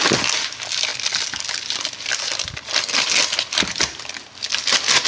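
Thin clear plastic bag crinkling and rustling in irregular crackles as it is handled around a ball of pizza dough.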